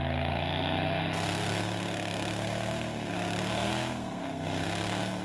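Dodge Charger's HEMI V8 held at high, steady revs during a burnout, spinning the rear tyres into smoke; the revs dip briefly twice near the end.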